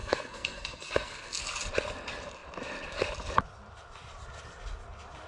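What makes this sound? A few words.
footsteps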